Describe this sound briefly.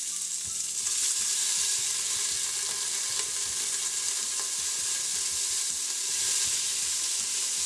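Vegetables sizzling as they hit hot oil in a stainless steel pressure cooker.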